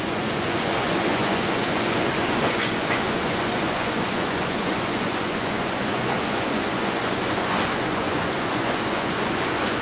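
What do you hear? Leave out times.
Steady, loud rushing hiss with no pitch, unchanged throughout.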